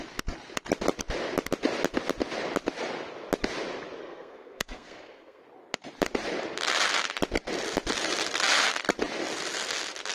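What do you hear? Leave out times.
A 47-shot consumer firework cake (Kompakt Dream Snow Country) firing shot after shot.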